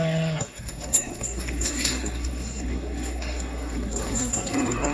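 Livestock market hubbub: background voices of people talking, with short steady calls from livestock at the start and near the end over a steady low rumble.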